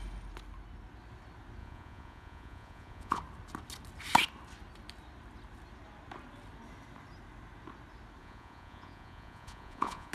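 Tennis ball hits in a rally: a sharp pop of a racket striking the ball close by about four seconds in, after a fainter knock a second earlier, and another pair of pops near the end. Faint wind rumble at the start.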